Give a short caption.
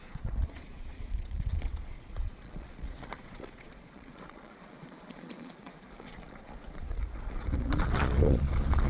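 Mountain bike rolling down a loose, rocky trail: tyres crunching over stones and the bike rattling, with wind buffeting the camera microphone.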